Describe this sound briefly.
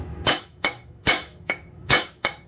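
Hammer blows on a steel drift punch set against the crankshaft end in a donkey pump's pulley wheel.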